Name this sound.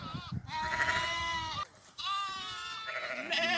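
sheep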